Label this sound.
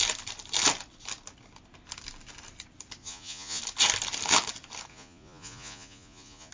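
foil wrapper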